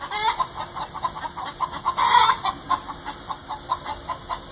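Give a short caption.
Hens cackling.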